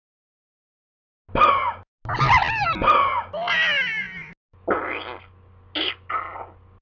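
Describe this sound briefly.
A person's voice making monster grunts and growls.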